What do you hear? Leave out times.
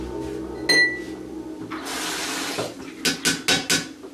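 Bathroom-sink toothbrushing sounds.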